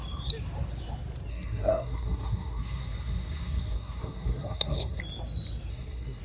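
Long-tailed macaques eating scattered fruit pieces, with small clicks of chewing and handling. Behind them runs a steady high insect drone, with a few short high chirps and one brief low call about two seconds in, over a low rumble.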